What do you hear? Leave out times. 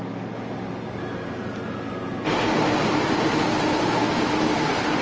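Electric commuter trains at a station platform. First comes a low, steady hum from a train standing at the platform.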